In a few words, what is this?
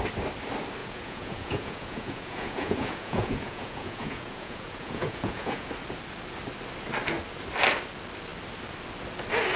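cordless drill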